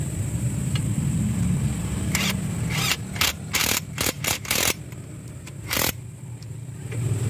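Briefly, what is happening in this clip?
Cordless impact wrench run in a series of short bursts on a bracket bolt, over a steady low mechanical drone.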